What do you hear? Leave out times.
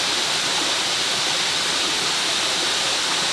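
Outdoor forest ambience of a stream running steadily.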